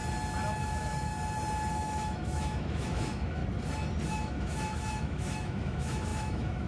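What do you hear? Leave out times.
Pakistan Railways AGE-30 diesel locomotive running at about 110 km/h, heard from the cab as a steady heavy rumble of engine and wheels.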